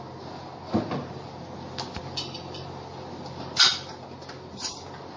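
Plastic knocks and bumps as an RO water purifier's casing is set back onto its wall-mounted stand, with the loudest knock about three and a half seconds in.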